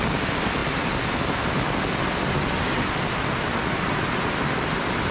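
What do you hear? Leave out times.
Heavy rain falling steadily, a dense, even hiss with no letup.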